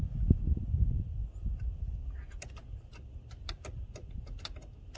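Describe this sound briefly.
Scattered sharp clicks and taps of hands working the tiller handle and its throttle cable fittings.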